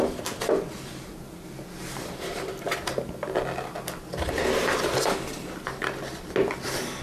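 Corrugated cardboard box being handled: a couple of sharp taps near the start, a soft stretch of scraping and rustling as fingers work at its edge, and another tap near the end.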